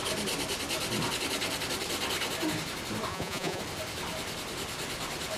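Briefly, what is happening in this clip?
Coloured pencil scratching back and forth across paper in rapid shading strokes.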